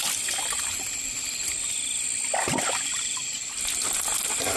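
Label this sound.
pouring water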